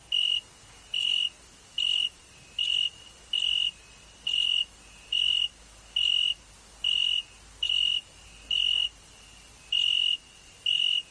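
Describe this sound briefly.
Cricket chirping.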